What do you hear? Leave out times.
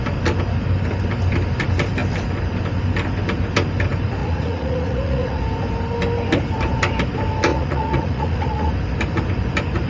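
Backyard chickens pecking and scratching: scattered sharp clicks and taps over a steady low hum.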